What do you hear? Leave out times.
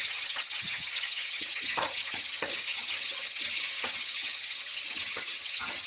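Sliced onion and crushed garlic sizzling steadily in hot oil in a stainless steel kadai as the onion softens.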